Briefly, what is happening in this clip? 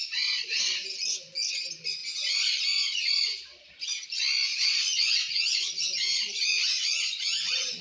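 Many caged birds chirping and chattering together in a dense, unbroken chorus.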